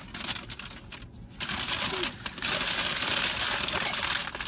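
Paper takeout bag being handled, rustling and crinkling loudly for a few seconds from about one and a half seconds in.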